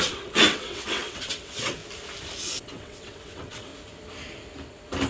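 Handling noise from a flat-screen TV lying face down on a bamboo bed mat: two short scraping knocks about half a second apart near the start, a few fainter knocks, and one more short scrape near the end.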